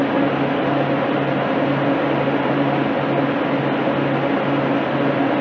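Steady hum and air rush of walk-in freezer refrigeration fans running, unchanging throughout.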